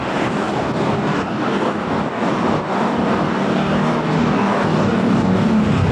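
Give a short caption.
KAI CC201 diesel-electric locomotive hauling passenger coaches, approaching and passing at speed.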